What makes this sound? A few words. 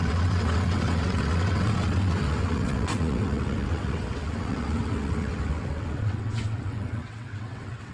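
road roller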